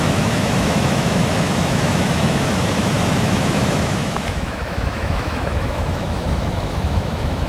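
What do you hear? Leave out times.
Kirkjufellsfoss waterfall pouring, a steady full rushing of falling water.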